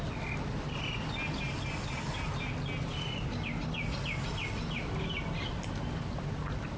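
A bird chirping in a run of short, quick, high notes that stops about five and a half seconds in, faint over a low background noise.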